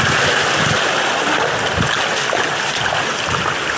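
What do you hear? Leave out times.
Rushing water of a rocky stream cascading over boulders, slowly growing fainter.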